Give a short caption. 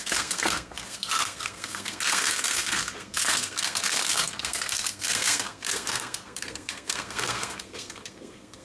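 Kitchen knife sawing through the crisp baked crust of a banana pie on parchment paper.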